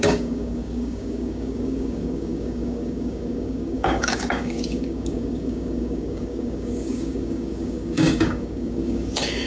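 Coffee crockery being handled: ceramic cups, a small glass jar and a teaspoon give a few separate clinks, one just after the start, a small cluster around four seconds, and the loudest around eight seconds, over a faint steady hum.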